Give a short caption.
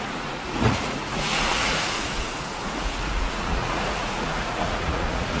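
Sea rushing and splashing past the hulls of a sailing trimaran under way, with wind buffeting the microphone.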